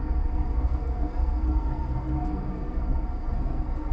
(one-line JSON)
{"title": "parking garage shopping cart rack", "description": "hollow tubular rack for storing shopping carts on the top storey of an empty parking garage, rathauspassage", "latitude": "52.52", "longitude": "13.41", "altitude": "47", "timezone": "Europe/Berlin"}